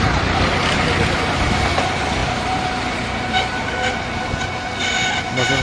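A steady rumbling noise with a couple of sharp knocks, joined in the second half by a high whining tone that comes and goes.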